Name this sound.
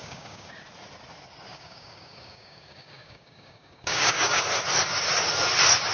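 jet aircraft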